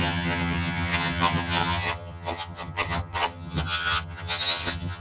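Metal clicking and clanking of zip-line hardware, carabiners, lanyard clips and the trolley on the cable, being handled as a rider is brought in at the landing platform. A low steady rumble stops about two seconds in, leaving scattered sharp clicks.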